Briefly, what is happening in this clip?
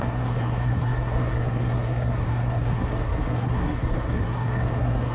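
Steady low hum and hiss of background noise picked up by an outdoor webcam microphone.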